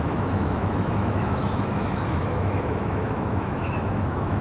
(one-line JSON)
{"title": "Contención Island Day 13 inner west - Walking to the sounds of Contención Island Day 13 Sunday January 17th", "date": "2021-01-17 09:25:00", "description": "The Poplars\nStand in a corner\nin front of a purple-doored garage\nTwo cars appear\nto park along the alley\nHerring gulls cry", "latitude": "55.00", "longitude": "-1.62", "altitude": "69", "timezone": "Europe/London"}